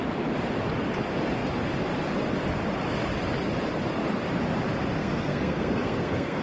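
Whitewater rushing loudly and steadily around a creek kayak running a rapid, with water splashing against the bow.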